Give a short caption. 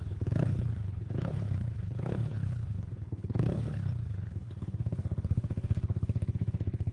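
Yamaha MT-15's 155 cc single-cylinder engine idling through an Akrapovič slip-on exhaust.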